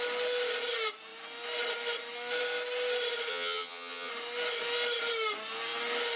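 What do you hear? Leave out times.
Electric drill motor running hard, its pitch sagging and recovering over and over as it is loaded.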